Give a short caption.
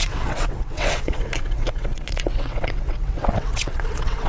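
Close-miked eating sounds: wet mouth clicks and smacks while chewing a soft cream roll cake, mixed with a metal knife scraping cream off a crinkly paper wrapper. A steady low hum runs underneath.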